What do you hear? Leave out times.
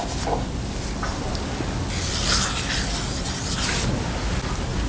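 Salt poured from a measuring teaspoon onto mashed potatoes in a glass bowl.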